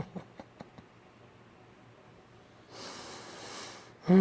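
A woman breathing: a few small mouth clicks in the first second, a breath about three seconds in, then a louder voiced sigh that falls in pitch near the end.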